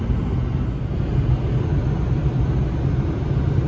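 Steady low rumble of engine and tyre noise inside a moving vehicle's cabin, with a constant low hum.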